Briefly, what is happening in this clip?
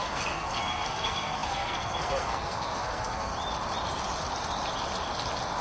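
Portable camping gas stove burner running steadily under a frying pan, with a faint crackle of frying on top.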